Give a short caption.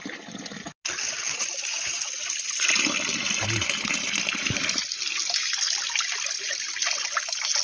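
A steady stream of water pouring from a pipe and splashing onto rock and into a shallow pool.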